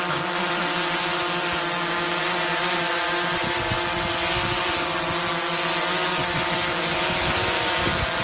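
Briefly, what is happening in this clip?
DJI Phantom quadcopter hovering close by: its four propellers and motors make a steady buzzing drone of several pitches, which wavers slightly as the craft adjusts its position.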